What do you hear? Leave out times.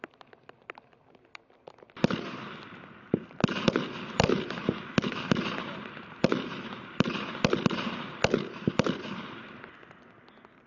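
Several M4 carbines firing semi-automatic single shots from a prone firing line during a zeroing relay.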